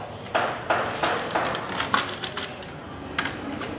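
Scissors snipping open a plastic powder sachet, the packet crinkling: several sharp, separate clicks and crackles.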